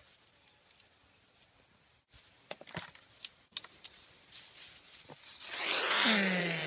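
Steady high-pitched insect drone from the surrounding bush, with a few light clicks. About five and a half seconds in comes a loud rustling swell, the loudest part, with a short low falling tone in it.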